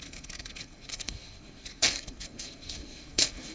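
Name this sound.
clicks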